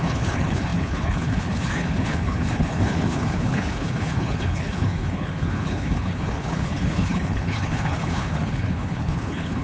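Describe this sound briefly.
Freight cars of a CSX manifest train rolling steadily past over the rails: a continuous low rumble of wheels and car bodies.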